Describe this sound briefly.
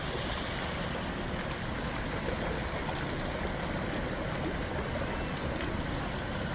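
Water rushing steadily down a wooden flume that feeds a water mill.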